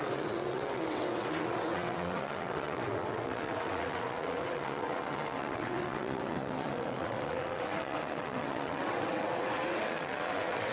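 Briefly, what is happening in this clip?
Several V8 super saloon race cars lapping a dirt speedway oval, their engines running hard and rising and falling in pitch without a break.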